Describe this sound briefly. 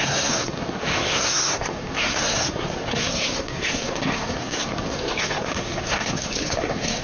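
Rustling and crinkling of a rubber glove and the pad beneath as a gloved hand strokes and handles a newborn kitten.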